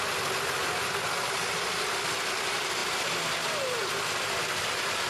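Diesel farm tractor engines running at low speed as tractors drive slowly past close by, a Fiatagri F115 nearest. A steady, even engine rumble.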